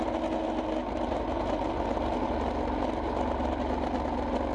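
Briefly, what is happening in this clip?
Royal Enfield Himalayan's 411 cc single-cylinder engine running steadily on the move.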